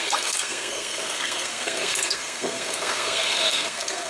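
Water dripping and lightly splashing as chopped greens are tipped from a metal bowl into the cooking pot, with a few small clicks and taps.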